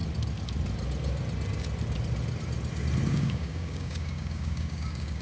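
A big Ford Galaxie's engine idling with a steady low rumble, swelling louder for a moment about three seconds in.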